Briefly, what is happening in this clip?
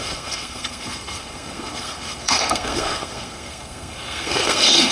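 Hand tools on the bolts of a Ford Focus ST's balance shaft assembly.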